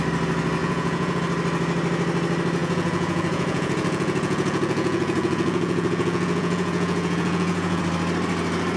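A 2007 Honda Shadow Sabre's 1,100 cc V-twin idling steadily with an even, rapid exhaust pulse.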